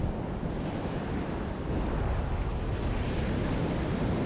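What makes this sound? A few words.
ocean surf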